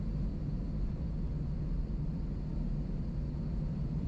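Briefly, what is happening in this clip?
Steady low rumble inside an Airbus A320 cockpit on the ground, with engine and air noise and a faint steady whine above it. A few soft clicks are heard now and then.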